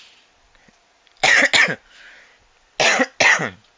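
A man coughing: a double cough about one and a half seconds in, then another double cough near the end. It is a cough he says has hung on for more than a week.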